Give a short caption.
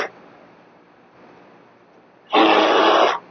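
Black bear huffing.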